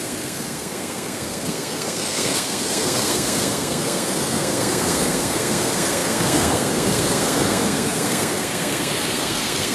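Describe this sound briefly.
Ocean surf breaking and washing up the beach.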